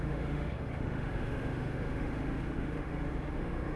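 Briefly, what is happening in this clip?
Royal Enfield Meteor 350's single-cylinder engine running under way.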